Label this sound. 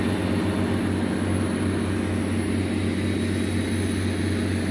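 boat engine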